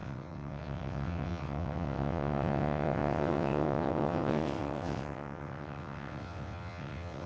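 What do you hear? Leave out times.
Caterpillar Challenger MT875C tracked tractor working under load, its diesel engine running with a steady deep drone as it pulls a large disc cultivator through stubble.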